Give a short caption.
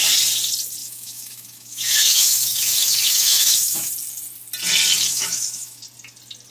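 Hot oil sizzling as turnovers deep-fry in a cast iron skillet. The sizzle swells again several times as the pastries are turned with tongs.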